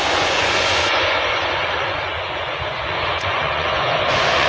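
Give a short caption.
Airbus A320 jet engines running loud and steady as the airliner rolls along the runway after landing.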